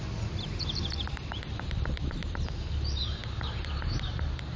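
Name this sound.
ticking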